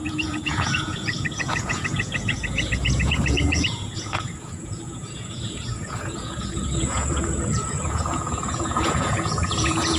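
Evening swamp-edge birds chirping in a rapid run of repeated notes for about four seconds, followed by a single sharp click. Then a steady insect trill carries the rest.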